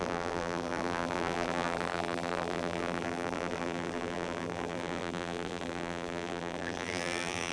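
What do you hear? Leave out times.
Steady wash of ocean surf.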